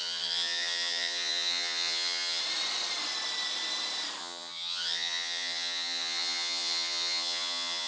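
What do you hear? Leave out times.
Small electric coaxial RC helicopter's motors and rotors whining at near-hover throttle, the pitch sagging and rising as the throttle and sticks are worked.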